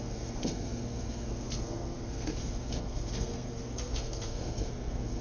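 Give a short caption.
Irregular light clicks and taps of a cat's paws and claws on a vinyl tile floor as it pounces and skids, over a steady low hum.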